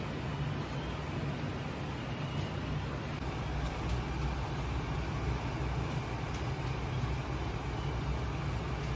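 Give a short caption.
Steady mechanical rumble and hiss of running bakery machinery: the flatbread conveyor oven and dough sheeter working without pause.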